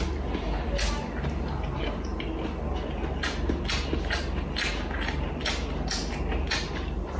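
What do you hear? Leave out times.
Close-up eating sounds of a mouthful of stir-fried instant noodles.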